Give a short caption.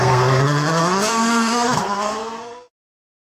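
Toyota Yaris WRC rally car's turbocharged four-cylinder engine accelerating out of a hairpin, rising steadily in pitch.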